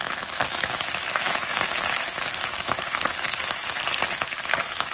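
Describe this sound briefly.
Bok choy sizzling in hot oil in a frying pan while being stirred with a metal spoon. The steady sizzle is broken by occasional light clicks and scrapes of the spoon against the pan.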